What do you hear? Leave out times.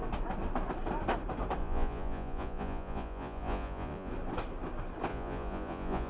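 Rolling noise of a moving TLK passenger coach heard from inside, at a window, with a steady run of wheel clicks over rail joints and points.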